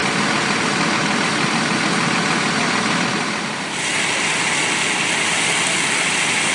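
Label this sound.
fire scene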